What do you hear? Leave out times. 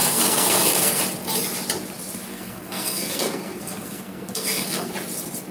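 Metal spatula stirring and scraping dry-roasting rice grains around a steel pan on a gas stove.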